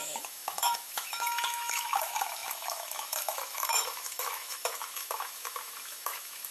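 Bottled ale pouring into a stemmed glass: faint splashing and a crackle of small ticks as the foam head builds, with a few sharp clinks of glass on glass.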